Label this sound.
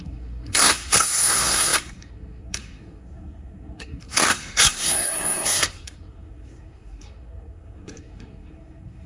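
cordless drill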